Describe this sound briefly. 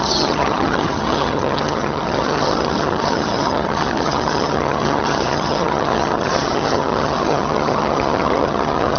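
Steady rush of a river's current flowing over rocks.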